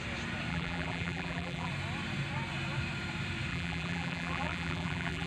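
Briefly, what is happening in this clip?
A steady low motor drone with faint distant voices over it.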